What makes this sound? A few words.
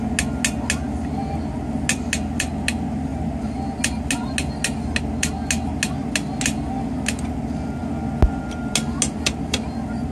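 toy drill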